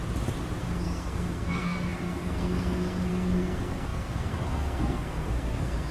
Captação feita em uma manha pouco movimentada na Praca da Matriz, zona comercial da cidade de Cruz Das Almas-Bahia. Aparelho utilizado um PCM DR 40.
Bahia, Brazil, 2 March 2014, 09:00